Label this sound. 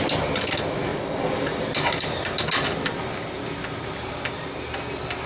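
metal clamp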